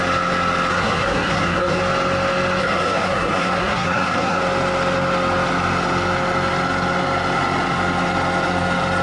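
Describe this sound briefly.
A farm tractor's diesel engine runs steadily under load while it drives a mower through grass, with a steady high whine over the engine hum.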